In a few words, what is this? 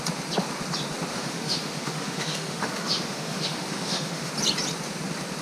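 rain and birds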